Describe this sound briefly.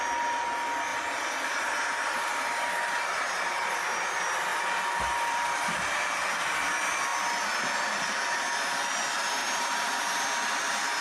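Robot vacuum cleaner running: its motor makes a steady whirring hiss with a steady high tone.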